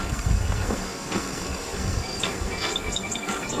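Outdoor songbirds chirping, with a quick run of about six short high chirps in the second half, over a low background rumble.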